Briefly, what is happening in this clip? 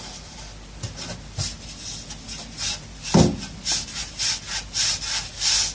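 Hands rolling balls of bread dough on a wooden board: soft rubbing and brushing strokes.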